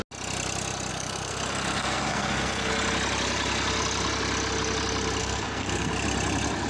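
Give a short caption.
Massey Ferguson 241 tractor's three-cylinder diesel engine running steadily under load while pulling a mouldboard plough.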